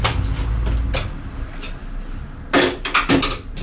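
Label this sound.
workshop sounds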